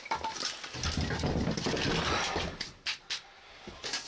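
Split firewood knocking and clattering as pieces are pulled from a metal bucket of logs, with a dense stretch of rattling about a second in and a few sharp knocks near the end.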